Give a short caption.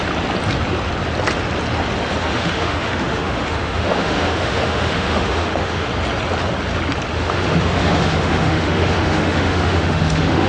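Low steady hum of a large ship's engine over waves washing and wind on the microphone.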